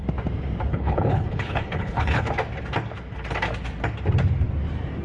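Keys and a door being handled: a run of irregular clicks, knocks and rattles.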